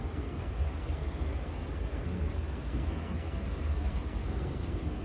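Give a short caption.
Outdoor woodland ambience: continuous high, flickering chirping over a steady hiss, with a low rumble and a few light clicks from camera handling.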